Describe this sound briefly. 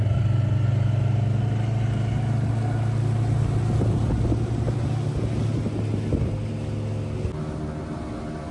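A motorboat's engine running steadily.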